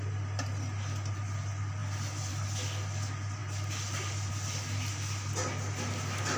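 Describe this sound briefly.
Kitchen sounds over a steady low hum: ingredients going into a stainless steel mixing bowl.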